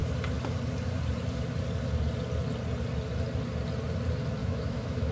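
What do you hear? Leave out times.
Soy sauce glaze bubbling in a nonstick wok over a steady low hum.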